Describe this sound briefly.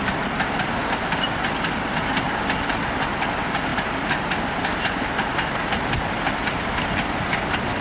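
Sugar-cane train's small bins rolling over a road level crossing: a steady rumble with rapid clicking of the wheels.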